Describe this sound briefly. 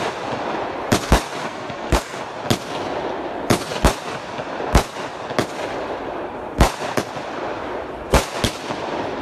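Alone Megabanger 16-shot firework cake firing.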